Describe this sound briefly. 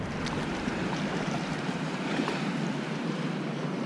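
Wind on the microphone and water washing around a fishing paddleboard on open ocean, a steady rushing noise.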